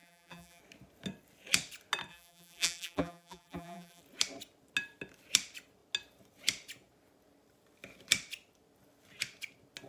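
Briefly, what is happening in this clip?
Pampered Chef salad choppers chopping cold cooked chicken in a glass bowl.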